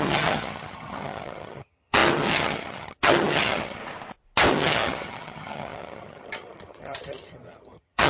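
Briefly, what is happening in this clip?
Six rifle shots from a scoped hunting rifle, each a sharp crack trailing off in a long echo.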